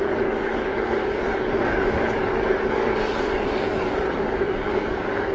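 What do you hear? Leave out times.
Steady rush of wind on the microphone and tyre hum from a road bicycle rolling along asphalt, a constant low drone under an even hiss.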